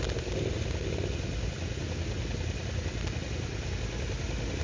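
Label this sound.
ATV engine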